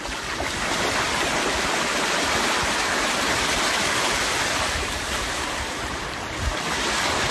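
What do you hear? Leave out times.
Small waves breaking and washing up a sandy beach: a steady rush of surf that swells and eases.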